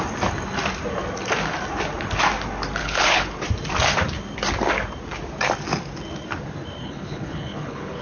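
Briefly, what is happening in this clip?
Footsteps on a debris-strewn floor, with irregular scattered knocks, over a steady high-pitched tone.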